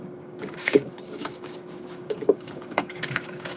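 A boxed set of metal hex keys in a holder is handled, taken out of its packaging and set down on a wooden table. A string of light clicks, taps and metallic knocks, the sharpest right at the start and about half a second in, over a faint steady hum.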